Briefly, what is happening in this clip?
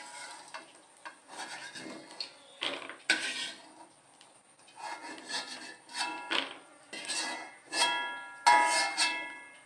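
Metal spatula scraping fried peanuts out of a wok and the peanuts rattling into a plastic bowl, in a string of separate scrapes and rattles. The later scrapes make the wok ring.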